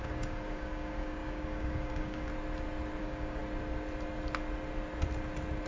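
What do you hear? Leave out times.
Computer keyboard keys clicking in scattered keystrokes, over a steady background hum.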